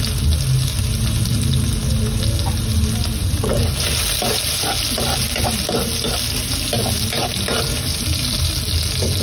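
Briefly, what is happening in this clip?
Garlic and red onion frying in oil in an aluminium wok, a steady sizzle, with a metal ladle clicking and scraping against the pan as they are stirred.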